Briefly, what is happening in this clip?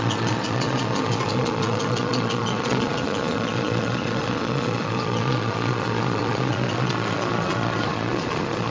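Metal lathe starting up and running steadily, spinning a transmission gear part in a six-jaw chuck to check whether it runs true.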